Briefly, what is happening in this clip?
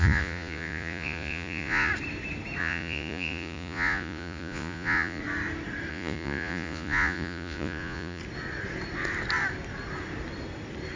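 Crows cawing.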